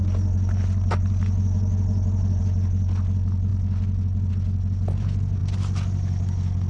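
A vehicle engine idling steadily, a low even hum, with a couple of faint scuffs on gravel.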